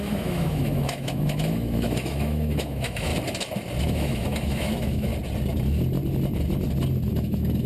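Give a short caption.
Acura Integra four-cylinder race car engine heard from inside its stripped cabin, revving hard under load on ice.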